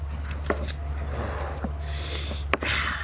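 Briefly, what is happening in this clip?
Stone pestle pounding chopped chilies in a stone mortar.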